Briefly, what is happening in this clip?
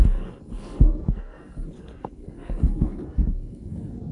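Skis running through powder snow, with wind rumbling on the microphone and irregular thumps and scrapes.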